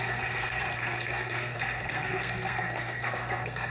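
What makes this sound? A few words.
applause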